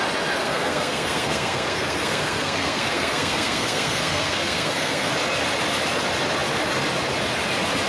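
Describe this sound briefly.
Cars of a manifest freight train rolling past at speed: a steady rumble of steel wheels on rail, with clickety-clack over the rail joints. A faint high-pitched wheel squeal comes and goes.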